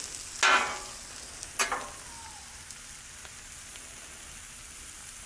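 Potato and bacon hash sizzling faintly on a Blackstone flat-top griddle, with two sharp clanks about a second apart near the start, the first the louder, the kind a metal spatula makes against the griddle.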